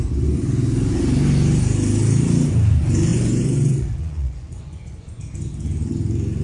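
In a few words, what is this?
vehicle engine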